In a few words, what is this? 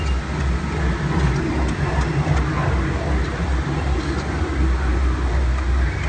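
kiddie train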